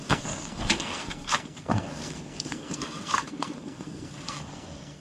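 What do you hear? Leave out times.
Rustling with irregular knocks and several sharp clicks: handling noise as the camera is moved about.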